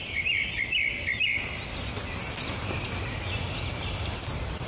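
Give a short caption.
Steady high-pitched insect chorus of crickets.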